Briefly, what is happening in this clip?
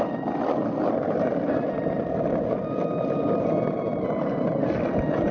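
Skateboard wheels rolling over rough asphalt: a steady rumble with a few light clicks.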